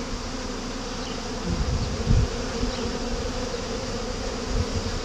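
Many honeybees buzzing steadily as they fly in and out of the hive entrances, a continuous hum of foragers. A few faint low thumps near the middle.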